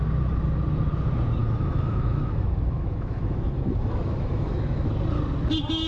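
Road traffic running steadily with a low rumble, and a vehicle horn starting to sound near the end.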